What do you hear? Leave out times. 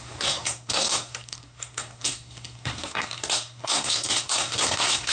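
Cardboard hanger box of football trading cards being opened: the flap pulled open and the wrapper around the card stack crinkled and torn off, in irregular bursts of crackling with a few sharp clicks.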